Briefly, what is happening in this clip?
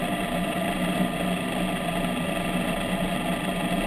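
Electric thruster motor and propeller of a REMUS 100 autonomous underwater vehicle running steadily underway: a continuous mechanical hum with a strong low drone and several steady higher tones.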